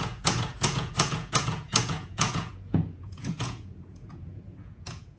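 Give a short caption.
Hermes Baby portable typewriter being typed on.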